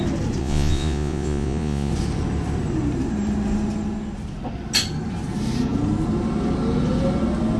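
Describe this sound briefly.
City bus heard from inside the cabin, its engine rumbling and whining as it pulls away.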